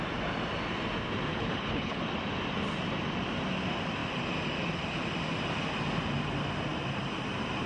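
FS E444R electric locomotive hauling Trans Europ Express carriages, running along the platform: a steady, loud noise of wheels on rails.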